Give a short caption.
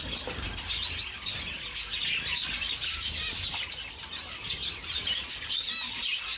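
Many small aviary birds chirping and twittering together, with wings fluttering.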